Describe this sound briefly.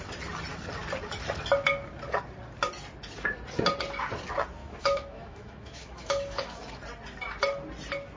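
Metal spoon scraping and clinking against the inside of a large clay mortar as papaya-salad dressing is stirred and worked with a wooden pestle. The knocks come irregularly, some ringing briefly.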